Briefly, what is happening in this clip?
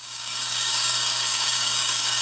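Table saw switched on.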